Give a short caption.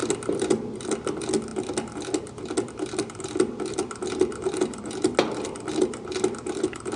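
Ratchet wrench clicking rapidly and continuously as it turns an AC condenser's service valve stem open, releasing the refrigerant charge into the line set.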